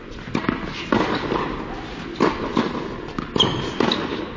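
Tennis balls struck hard by a racket and bouncing on an indoor hard court: a run of sharp pops, the loudest about a second in and again near the end, echoing in a large hall. A brief sneaker squeak comes about three and a half seconds in.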